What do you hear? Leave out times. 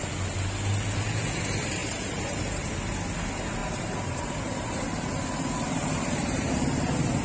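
Street traffic.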